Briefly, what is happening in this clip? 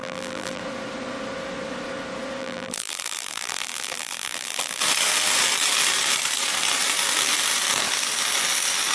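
Electric arc welding a winch mounting bracket onto the frame.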